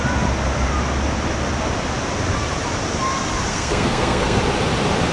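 Rushing water of a mountain stream and small waterfall pouring over rocks into a pool: a steady, even rush. The sound shifts in character about three and a half seconds in.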